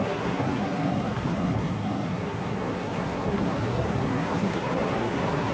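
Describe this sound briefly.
Steady rush of airflow over the microphone and the trike's wing during an engine-off glide in a single-seat microlight trike, with no engine note.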